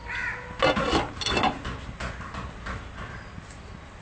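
A glass pot lid set onto a cooking pan, giving two light clinks, the first about a second in and a second just after. A faint bird call is heard near the start.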